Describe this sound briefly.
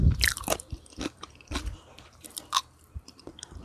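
Crisp pickled green plum (maesil jangajji) slices being bitten and chewed: irregular crunches, with a few heavier chomps.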